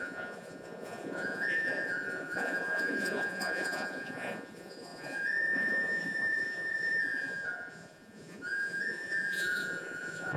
San Pedro La Laguna, Guatemala - Ramos